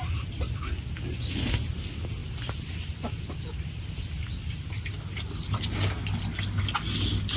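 Hens feeding on scraps on bare ground: scattered light pecking taps and faint, low clucks. A steady high chirping, about three pulses a second, runs behind them.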